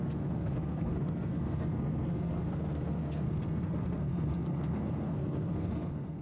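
Steady roar of an airliner's passenger cabin in flight: engine and airflow noise, with a few faint clicks. It fades out and cuts off near the end.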